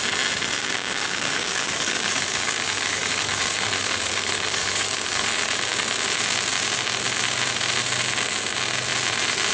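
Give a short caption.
Wire-feed (MIG) welding arc laying a butt weld on thick steel tube: a steady crackling sizzle. A faint low hum runs underneath and steps up and down in pitch now and then.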